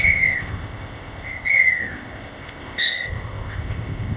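Young British shorthair kittens mewing: four thin, high-pitched mews about a second apart, the second bending down in pitch at its end and the last one short, near the end.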